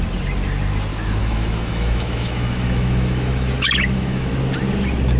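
Budgerigar chirping, with one short clear chirp about three and a half seconds in and fainter chirps around it, over a steady low engine hum that grows louder near the end.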